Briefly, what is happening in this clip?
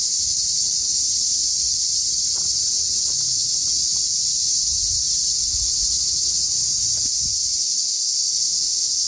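A steady, high-pitched chorus of insects chirring across the rice paddies, with a faint low rumble coming and going underneath.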